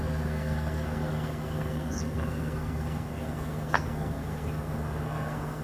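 Parkzone Spitfire RC plane's electric motor and propeller running with a steady, even hum. A few short high chirps sound over it, and a sharp click comes about three and a half seconds in.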